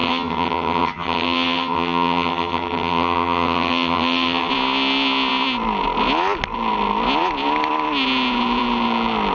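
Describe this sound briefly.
Motocross dirt bike engine at full practice pace, revving up and falling off again and again as the rider works the throttle and shifts gears through the turns, recorded close by a camera mounted on the bike.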